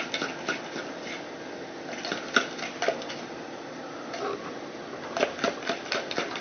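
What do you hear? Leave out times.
A cat biting and pawing a plastic drinking straw, flicking it against his teeth so that it plucks like a jaw harp. The sound is a string of sharp, irregular clicks in quick runs with short pauses.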